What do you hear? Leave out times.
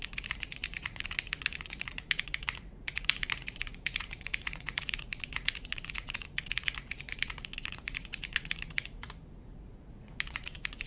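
Typing test on a TKD Cycle 8 tenkeyless mechanical keyboard. A few scattered single keystrokes come first.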